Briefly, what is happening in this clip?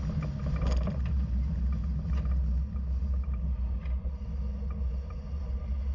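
Harley-Davidson Road Glide's V-twin engine running as the motorcycle rides along, with road noise.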